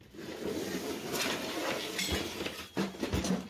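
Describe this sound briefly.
A heavy Badland ZXR 9000 lb electric winch, with its red power cables, being dragged and lifted off a workbench, scraping and rattling.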